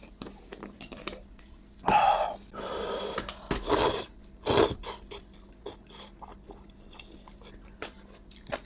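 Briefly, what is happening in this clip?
A person slurping noodles in hot soup from chopsticks in several loud, short bursts, with chewing and small crunching sounds between them.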